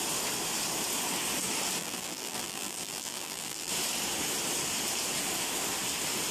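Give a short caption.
Heavy rain pouring down steadily, an even constant hiss.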